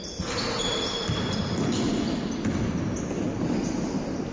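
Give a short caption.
Indoor basketball game: sneakers squeaking sharply and repeatedly on the court and the ball bouncing.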